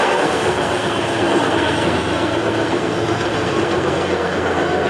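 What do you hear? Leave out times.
Hi-rail pickup truck running along the rails, its engine and steel guide wheels making a steady rumble that slowly fades as it moves away.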